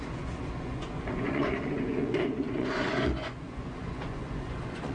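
Steady low hum of room ventilation, with about two seconds of rustling and scraping in the middle.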